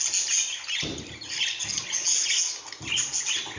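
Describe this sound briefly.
Budgerigars chattering and warbling in a rapid, continuous stream of high chirps and short squawks, with brief pauses.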